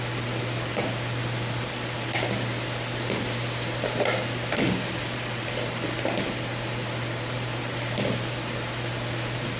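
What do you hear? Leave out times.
Plastic slotted spatula stirring potato chunks in a pot of water, with scattered light knocks and clicks against the pot, over a steady low hum.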